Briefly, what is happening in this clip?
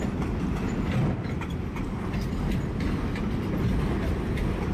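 Freight train of enclosed autorack cars rolling past: a steady loud rumble of steel wheels on the rails, with frequent clicks and clacks of the wheels.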